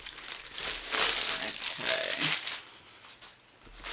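Clear plastic sleeve crinkling as a rolled diamond painting canvas is slid out of it and unrolled. The crinkling comes in several bursts, then dies down near the end.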